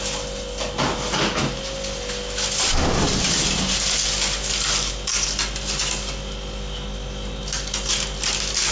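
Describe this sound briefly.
Scattered taps, knocks and rustles of hands working with food and utensils on a kitchen worktop.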